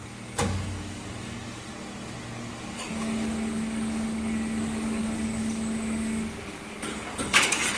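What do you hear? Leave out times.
Injection moulding machine cycling during a mould trial. It hums steadily.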